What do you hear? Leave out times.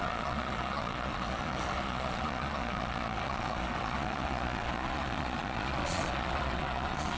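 Heavy Scania diesel trucks running steadily, with a few brief sharp noises.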